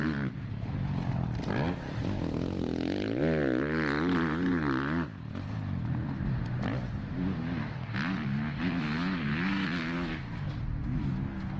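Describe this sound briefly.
Motocross bike engine revving hard, its pitch climbing and falling again and again with throttle and gear changes, with a few brief drops when the throttle is shut.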